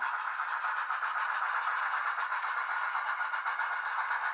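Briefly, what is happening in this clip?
Soundtraxx Tsunami2 DCC sound decoders in HOn3 brass D&RGW K-36 and K-28 2-8-2 steam locomotive models playing steam-locomotive sound through their small speakers: rapid, even chuffing with a thin sound and no bass.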